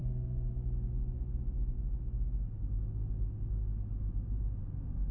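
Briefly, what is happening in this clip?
A car driving.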